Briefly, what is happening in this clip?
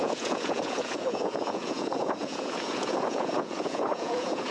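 Mountain bike rolling fast down a dirt singletrack: a steady rush of tyre and wind noise, with frequent sharp clicks and rattles from the bike over bumps.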